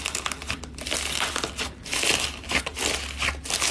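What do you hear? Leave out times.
Hands squeezing, pressing and kneading slime, making dense crackling and popping.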